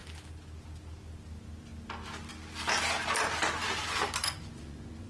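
A steel sword blade sliding into its scabbard, beginning about two seconds in: a rough scrape lasting a couple of seconds with several sharp metallic clicks against the scabbard's brass fittings.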